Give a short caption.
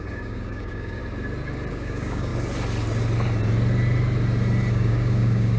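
Can-Am Outlander 570 ATV's V-twin engine running while riding.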